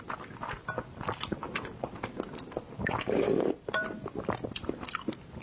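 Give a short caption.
Close-miked eating of soft boiled eggs in a wet sauce: steady chewing with many small wet mouth clicks and smacks.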